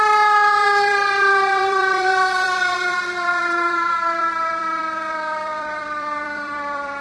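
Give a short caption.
Emergency vehicle siren sounding one long wail.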